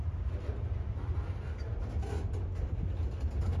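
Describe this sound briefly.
A train rolling past on the tracks.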